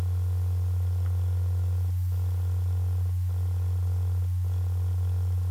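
Loud, steady low electrical hum, a single unchanging low tone, with faint hiss above it.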